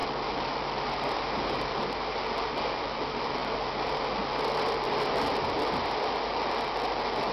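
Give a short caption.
London Underground Central line train running at speed, heard loud and steady from inside the carriage: a continuous rush and rumble of wheels on rails and running gear.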